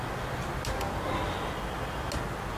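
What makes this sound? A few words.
hand tool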